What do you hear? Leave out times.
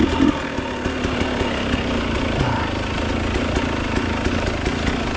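Enduro motorcycle engine running steadily.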